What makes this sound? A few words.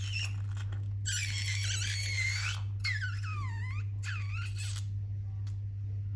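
balloon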